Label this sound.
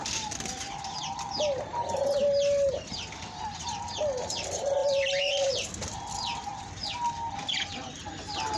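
budgie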